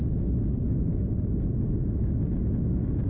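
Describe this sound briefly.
Inside the cabin of an Airbus A330-200 on its takeoff roll and liftoff: the General Electric CF6-80E1 turbofans at takeoff thrust make a loud, steady, deep rumble, mixed with runway rumble as the wheels roll.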